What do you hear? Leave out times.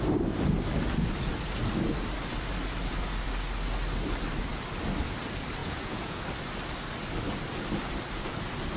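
Heavy thunderstorm rain falling steadily.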